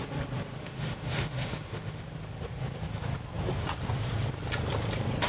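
A small engine running steadily in the background as a low, even hum, with a few sharp clicks over it.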